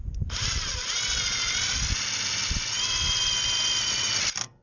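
Cordless drill with a nut-driver socket running steadily for about four seconds, spinning a self-tapping metal screw in. It gives a high whine that starts about half a second in and stops suddenly just before the end.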